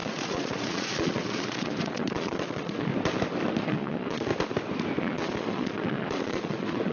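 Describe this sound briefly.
Large fireworks display: a continuous barrage of shells launching and bursting, a dense run of bangs and crackle.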